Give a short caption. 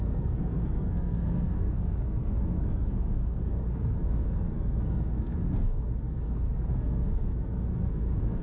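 Car driving at a steady pace: constant low engine and road rumble, with a few short knocks scattered through it.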